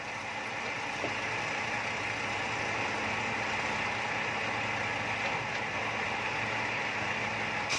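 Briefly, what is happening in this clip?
Bench circular saw ripping strips of wood.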